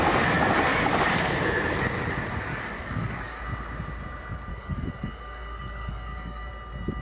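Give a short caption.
Dutch level-crossing bells ringing steadily.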